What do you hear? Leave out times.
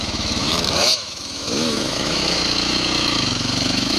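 Dirt bike engine running under throttle on a trail ride, its pitch rising and falling as the rider works the throttle.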